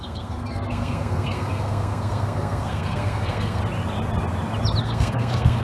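Outdoor background: a steady low rumbling noise with birds calling faintly now and then, once near the start and again about four and a half seconds in.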